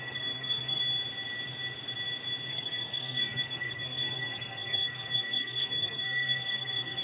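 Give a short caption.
Fire alarm sounding one steady, unbroken high-pitched tone, set off during testing and cleaning of a ceiling smoke detector.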